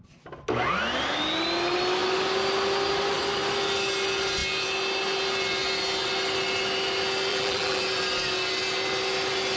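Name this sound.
chop saw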